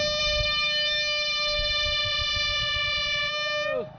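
Handheld air horn sounding one long, steady, loud blast, its pitch sagging as it cuts off near the end. It is the start signal for the competition, given straight after a one-two-three countdown.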